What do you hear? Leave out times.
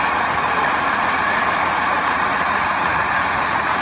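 Mobile crane's diesel engine running steadily under load, a constant mechanical drone with no change in pitch.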